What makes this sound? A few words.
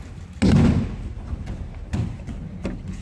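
body falling on mat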